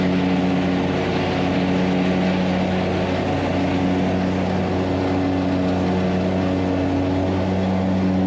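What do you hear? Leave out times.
John Deere Z970R zero-turn mower running at full throttle while mowing.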